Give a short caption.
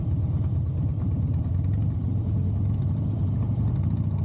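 Harley-Davidson Softail Heritage Classic's V-twin engine and exhaust running under way, a deep, steady rumble.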